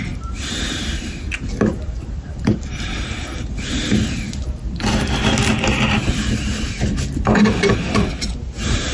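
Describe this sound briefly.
Kitchen knife cutting peeled hard green bananas into fry strips on a wooden cutting board: irregular scraping cuts with an occasional sharp tap of the blade on the board.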